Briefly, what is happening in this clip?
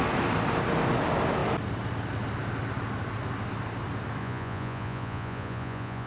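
Common kingfishers, a male and female pair, calling to each other.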